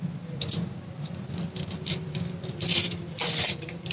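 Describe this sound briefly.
Young coconut leaf being cut and trimmed with a small blade.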